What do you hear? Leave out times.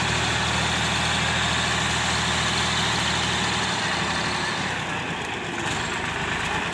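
Powertrac Euro 60 tractor's diesel engine running steadily while its hydraulics tip a trolley of sand.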